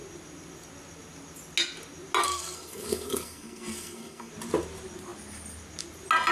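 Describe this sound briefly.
Metal kitchen utensils clinking and knocking against each other a handful of times.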